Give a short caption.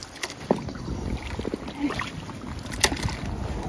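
Kayak paddles dipping into lake water, with small irregular splashes and drips over a steady low background rush.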